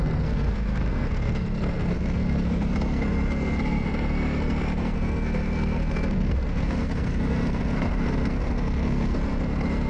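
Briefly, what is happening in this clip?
Motorcycle engine running while riding, steady and loud under continuous road noise.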